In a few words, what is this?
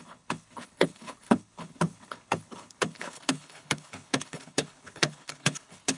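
mattock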